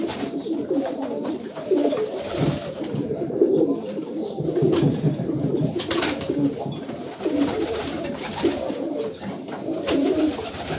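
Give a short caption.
A flock of domestic fancy pigeons, satinettes among them, cooing continuously in overlapping calls. Short, sharp wing flaps break in now and then as birds take off and land on perches.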